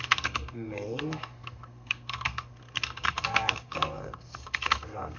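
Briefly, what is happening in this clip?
Typing on a computer keyboard: key clicks in irregular runs and pauses, over a steady low hum.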